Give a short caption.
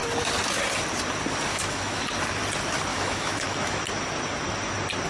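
Tropical forest ambience: a steady high-pitched insect drone.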